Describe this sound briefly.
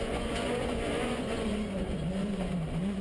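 Citroën Saxo Kit Car's four-cylinder rally engine heard from inside the cabin at stage speed, its note swinging up and down with the throttle and gear changes.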